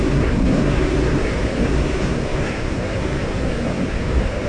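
Rough sea surf surging and breaking against a rocky shore, a steady rushing noise of churning water, with wind on the microphone.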